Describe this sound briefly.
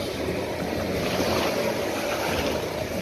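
Jet ski engine running, with a steady loud rush of water and spray as the craft cuts through choppy water.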